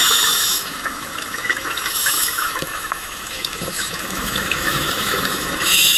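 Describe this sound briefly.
Scuba diver breathing underwater through a regulator, faint.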